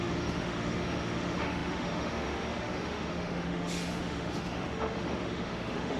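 Heavy rotator tow truck's diesel engine running steadily close by, with a short hiss of air about three and a half seconds in.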